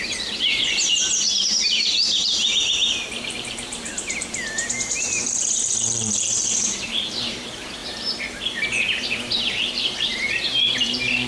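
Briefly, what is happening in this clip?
Dawn-chorus-like birdsong: several birds singing and calling at once, a busy mix of chirps, warbles and trills.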